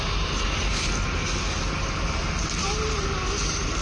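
Outdoor ambience: a steady low rumble and hiss, with a few faint rustles and a brief faint wavering call a little past two and a half seconds in.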